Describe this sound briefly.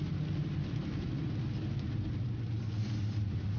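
Car cabin noise on the move: a steady low drone of engine and tyres on wet road, with a light hiss of rain.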